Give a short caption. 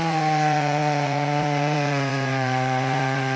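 Stihl MS 170 two-stroke chainsaw running at high revs while cutting wood, its pitch wavering as the chain bites.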